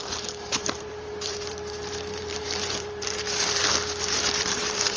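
Thin plastic bag crinkling and rustling in uneven spurts as it is pulled off a GPS antenna by hand.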